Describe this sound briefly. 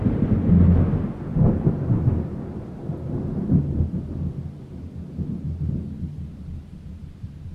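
Thunder: a sudden loud clap that rolls into a deep rumble.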